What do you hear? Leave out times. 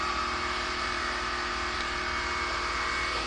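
A mobile car-wash machine's high-pressure cold-water pump (about 70 kg pressure) runs steadily with a constant hum. The hiss of the water jet from the spray gun plays against a van's body over it.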